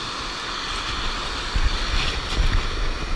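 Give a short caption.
Surf washing onto a pebble beach, with wind on the microphone.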